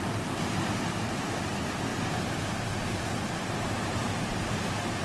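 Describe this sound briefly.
Whitewater rapids rushing steadily: the constant churn of a river pouring through artificial rapids and standing waves, with no breaks.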